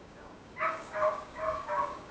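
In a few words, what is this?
dog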